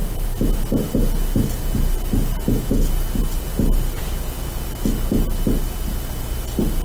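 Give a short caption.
Dry-erase marker writing on a whiteboard: a run of short, irregular strokes and squeaks, some closely spaced, with brief pauses between words.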